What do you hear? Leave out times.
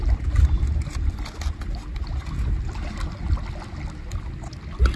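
Wind rumbling on the microphone.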